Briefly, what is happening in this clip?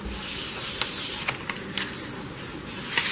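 Hands rubbing and pressing paper cutouts flat onto a glued journal page.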